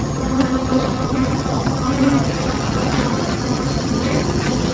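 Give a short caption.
Honeybees buzzing over an opened hive's frames and comb, a steady wavering hum.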